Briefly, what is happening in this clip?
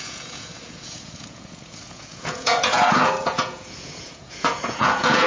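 Metal grill hood clanking and rattling on its campfire grill grate as it is lifted and set back down. Three bursts of metallic clatter, each with a short ring.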